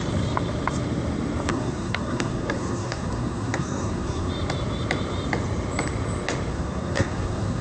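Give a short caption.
Pileated woodpecker pecking at wood while foraging.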